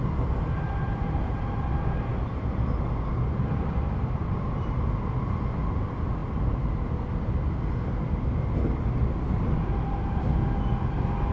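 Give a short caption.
SMRT C751B metro train running between stations, heard from inside the car: a steady rumble of wheels on rail.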